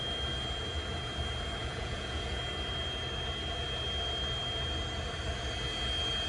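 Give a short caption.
Boeing 727's Pratt & Whitney JT8D turbofan running, heard from inside the cockpit: a steady low rumble with one thin, steady high-pitched whine over it.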